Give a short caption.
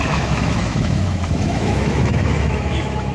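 A 4x4 SUV's engine revving up and down repeatedly as it drives through deep mud, with wheel and mud noise building.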